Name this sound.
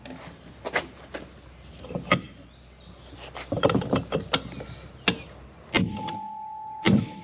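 hammer on pipe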